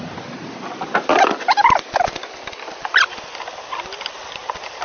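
Metal clicks and clinks of a socket wrench working on a van's wheel nuts: a quick cluster of rattling clicks, then one sharper clink about three seconds in, then a few light ticks.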